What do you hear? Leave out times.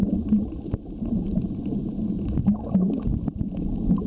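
Muffled underwater noise recorded by a camera below the surface: a low, uneven rumble of moving water, swelling and fading, with scattered faint clicks.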